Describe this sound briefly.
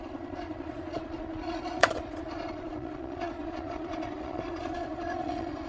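Carriage-drive motors of a Grace quilting frame's automation system moving the Qnique 15 longarm back to the centre of the quilt, a steady motor hum.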